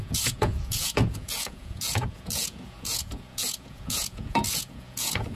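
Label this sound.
ratchet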